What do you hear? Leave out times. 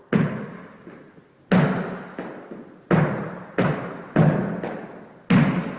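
Flamenco shoes striking a studio floor in uneven footwork, single stamps and quick pairs, each echoing in the bare room.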